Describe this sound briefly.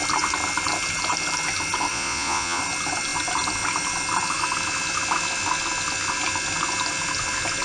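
Water running and splashing steadily into a small tank, with a few faint steady high tones over the rush of water.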